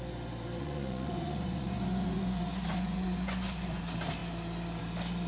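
Bobcat skid-steer loader's engine running steadily under load while it moves and turns with a bucket of soil, revving up about one and a half seconds in. A few short knocks come through near the middle.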